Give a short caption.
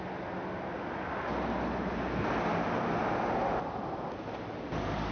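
Road traffic noise: vehicle engines running and tyres on the road.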